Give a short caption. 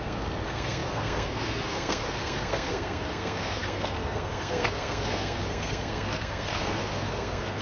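Steady rush of pool water and wind noise on the microphone, with a low steady hum under it and light splashing from a child swimming strokes.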